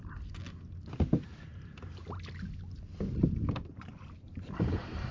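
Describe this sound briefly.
Ambient sound aboard a Hobie Outback fishing kayak on the sea.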